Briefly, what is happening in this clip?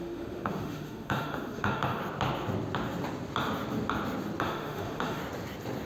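Chalk writing on a chalkboard: about a dozen sharp, irregular taps as the chalk strikes the board, with faint scratching between them.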